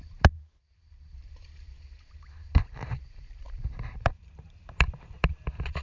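A Prijon Seayak 500 LV sea kayak being paddled: about eight sharp, irregularly spaced knocks and splashes of the paddle and water against the hull, over a low steady rumble.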